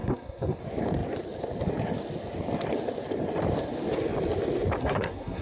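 Longboard wheels rolling over rough asphalt: a steady, uneven rumble with wind buffeting the microphone and several knocks, the loudest about four and a half seconds in.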